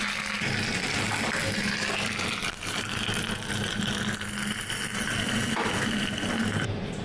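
Green leaves frying in hot oil, a steady crackling sizzle with one sharper click about five and a half seconds in; the sizzle dies down near the end.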